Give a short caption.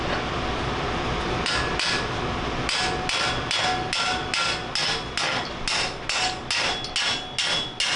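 MIG welder laying plug welds in steel mini bike frame tubing.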